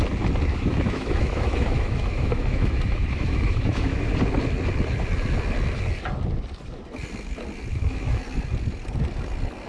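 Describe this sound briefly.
Wind buffeting a helmet-mounted camera's microphone during a mountain bike descent, over the rumble of the 2021 Giant Trance X 29's tyres rolling on a dirt singletrack. The noise is steady.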